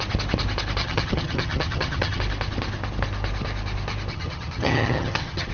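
Wooden edge burnisher rubbed quickly back and forth along the water-dampened, bevelled edge of a vegetable-tanned leather wallet, a faint, even run of rapid friction strokes as the edge is burnished smooth.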